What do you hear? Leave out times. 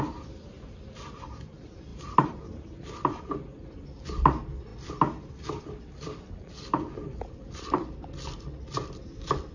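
Kitchen utensils knocking and clattering.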